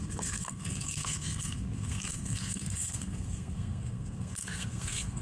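Crunching, rustling handling noise with sharp clicks and a few short metallic clinks, as nails and iron scraps are pulled off a neodymium fishing magnet. The loudest clicks come right at the start and again about two-thirds of the way through.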